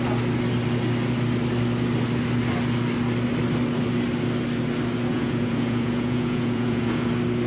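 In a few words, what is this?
machine hum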